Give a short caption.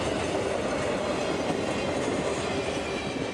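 Triple Crown RoadRailer train, highway trailers riding on rail bogies, rolling past with a steady clatter of wheels on rails.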